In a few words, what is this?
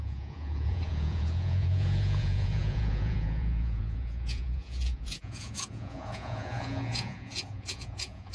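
vehicle engine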